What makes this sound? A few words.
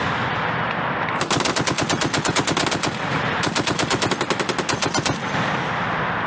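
machine gun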